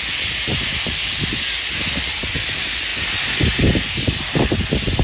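Steady hiss of steam blowing from the cylinder drain cocks of the JNR Class C62 steam locomotive C62 2. Irregular low thumps join in and grow stronger over the last two seconds.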